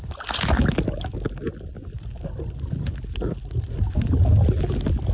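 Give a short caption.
Muffled underwater sound picked up by a camera held just under the sea surface while snorkeling: a low rumble of moving water that swells and fades, with bubbling and small clicks.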